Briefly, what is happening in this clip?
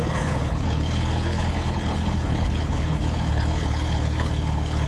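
Mini stock race car's engine running steadily at low revs, heard from inside the car as a loud low drone.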